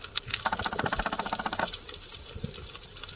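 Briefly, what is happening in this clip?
Underwater sound: a constant crackle of tiny clicks.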